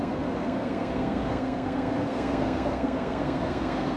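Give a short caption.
Long container freight train running past close by: a loud, steady rumble of wagon wheels on the rails with a rhythmic clickety-clack.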